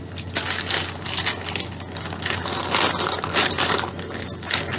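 Clear plastic bag crinkling as it is handled and opened, in irregular rustles, with the loudest crackles about three seconds in.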